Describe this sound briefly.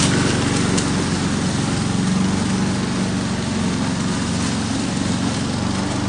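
Walk-behind gas lawn mower engine running steadily at mowing speed as it cuts grass.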